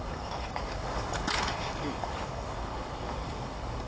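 Handling sounds from a landing net and fly rod: a sharp click at the start, a small tick, and one louder knock about one and a half seconds in, over a low steady wind rumble.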